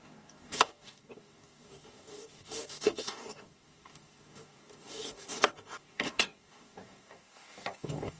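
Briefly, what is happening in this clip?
Hand food preparation on a wooden cutting board: a knife cutting and scraping on the board, with knocks and clatter of utensils and a frying pan, in many separate short bursts.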